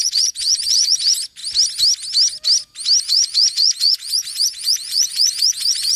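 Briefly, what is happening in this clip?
Munia nestlings begging, a fast, continuous run of high-pitched chirps as the parent feeds them.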